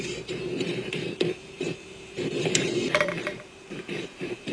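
Council-chamber room noise between speakers: scattered light clicks and knocks over a steady low hum, heard through a television.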